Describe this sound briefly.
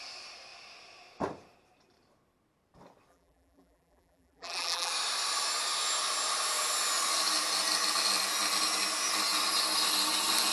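Electric angle grinder with a cut-off wheel cutting steel, its pitch shifting as it bites.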